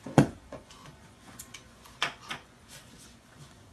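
A few light, scattered clicks and taps from hands handling the needle and presser-foot area of an industrial sewing machine while drawing up the bobbin thread, the sharpest click about half a second in.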